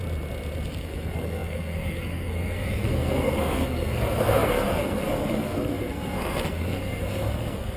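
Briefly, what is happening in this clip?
2010 Ford F-150 XLT's V8 engine running as the pickup drives and slides on a snow-covered ice track, heard from outside the truck's body. Several surges of engine and tyre-on-snow noise come over the low engine drone.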